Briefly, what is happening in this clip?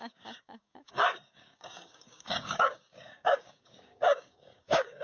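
Short-haired mixed-breed dog barking at its own reflection in a mirror, taking it for another dog: about a dozen sharp barks at uneven intervals.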